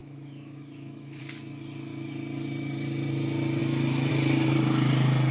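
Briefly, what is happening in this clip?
A kitten meowing.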